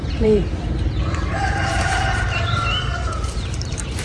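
A rooster crowing once: one long call of about two seconds, heard in the background.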